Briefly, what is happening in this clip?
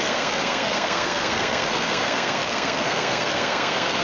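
Fast, turbulent river water rushing and churning over rocks below a weir, a steady loud rush.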